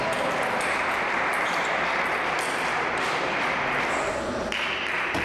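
Table tennis ball being struck back and forth with rackets and bouncing on the table in a rally, a series of short sharp ticks over steady hall chatter.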